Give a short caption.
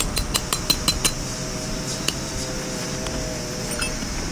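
Tent pegs being hammered into the ground.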